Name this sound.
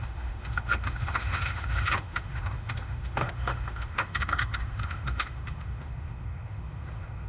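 control valve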